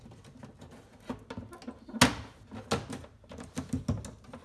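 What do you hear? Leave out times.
Scattered sharp clicks and knocks of a plastic headlight lens and housing being worked apart by hand.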